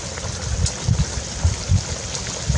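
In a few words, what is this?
pot lid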